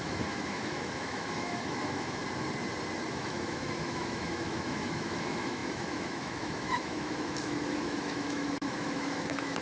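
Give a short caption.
A honey bee swarm buzzing steadily, with the wavering hum of single bees flying close past rising and falling in pitch.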